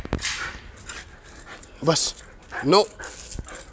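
A dog tugging on a rope leash held in its jaws, giving two short whines that rise sharply in pitch, about two and three seconds in.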